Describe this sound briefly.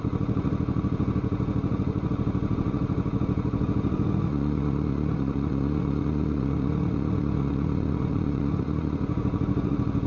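BMW K1200R's inline-four engine and exhaust running at steady revs under way, the engine note holding an even pitch.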